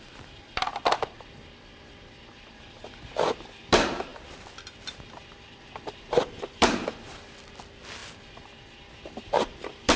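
Vidalia Chop Wizard hand-pressed food chopper: a few light plastic clicks, then the lid slammed down three times a few seconds apart, each a sharp plastic clack as apple is pushed through the small blade grid.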